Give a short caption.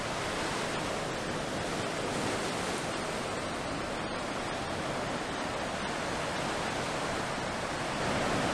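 Ocean surf breaking close to shore.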